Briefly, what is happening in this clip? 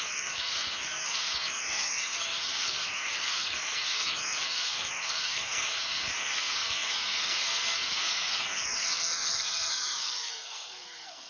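Angle grinder with an abrasive disc sanding a machete's wooden handle: a steady hiss over the motor's whine.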